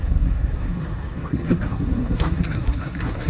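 Wind rumbling on the microphone over water by a boat's hull, with a faint steady hum and a few short splashes as a fish is let go over the side.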